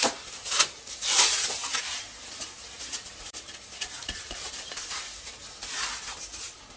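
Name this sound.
plastic wrap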